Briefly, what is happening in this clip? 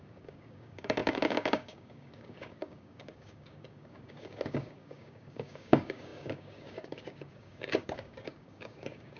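Hands handling objects at close range.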